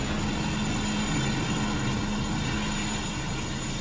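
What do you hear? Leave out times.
Distant aircraft droning.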